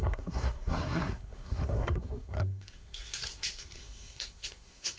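Nylon storage bag rustling and being handled as a folding camp chair is pulled out. About two and a half seconds in this gives way to a run of light clicks and clinks as the chair's aluminium pole sections are unfolded and snap together.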